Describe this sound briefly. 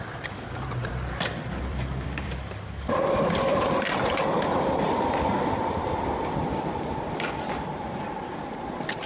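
Skateboard wheels rolling on concrete.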